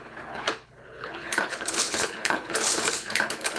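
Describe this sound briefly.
Glass marbles rolling down plastic and wooden marble-run tracks and clicking against each other as they drop into place in columns between metal tubes. A few scattered clicks.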